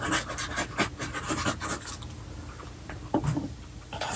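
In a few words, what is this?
glue stick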